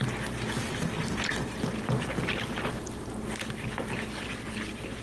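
Metal spoon stirring a thin flour-and-water paste in a small bowl: faint wet squishing with a few scattered light clicks of the spoon against the bowl.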